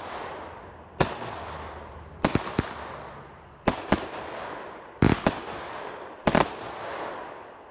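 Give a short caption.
AFW Spring Lightning 25-shot, 200-gram consumer fireworks cake firing gold willow shells.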